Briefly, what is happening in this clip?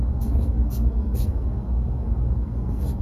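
About a dozen short, soft, irregular ticks of a fingertip tapping and swiping on an iPad's glass screen, over a steady low room hum.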